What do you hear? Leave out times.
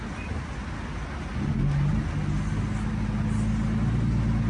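Scania truck engine heard from inside the cab, running with a steady low hum.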